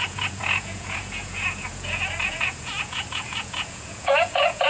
Frogs chirping, Small ecological pool
Zoom H2n MS+XY
Puli Township, 桃米巷11-3號